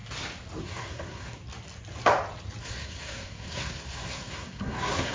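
Plastic packaging crinkling and rustling as it is handled, with irregular snaps and one louder sharp crackle a little over two seconds in.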